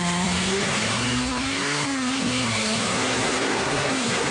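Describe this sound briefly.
Race car engine holding steady revs at the line.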